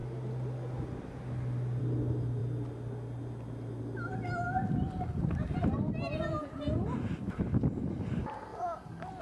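A young child's high-pitched voice calls out in short bursts in the second half, among footsteps and handling noise. A steady low hum runs under the first half and stops about halfway through.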